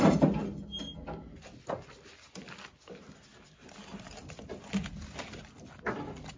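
Embers and wood being pushed around inside a small wood stove: scattered knocks and soft crackles, loudest about half a second in.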